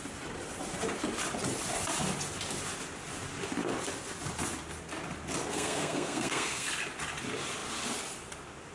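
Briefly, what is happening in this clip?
Cardboard carton being handled and slid off a packed coffee grinder: cardboard rubbing and scraping against cardboard and polystyrene.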